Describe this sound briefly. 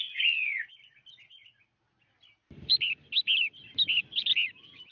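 Female red-whiskered bulbul singing: repeated phrases of quick, bright chirping notes, some ending in a falling slur.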